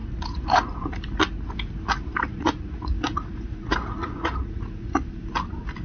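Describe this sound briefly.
Sea grapes being chewed close to the microphone.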